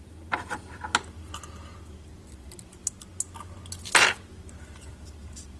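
Scattered light clicks and ticks of hands working thread and tools at a fly-tying vise, with a longer scratchy sound about two-thirds of the way through, over a faint low hum.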